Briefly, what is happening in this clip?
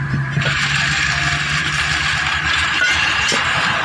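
Steel split lock ring of a truck wheel rim clinking against the rim as it is worked into its groove.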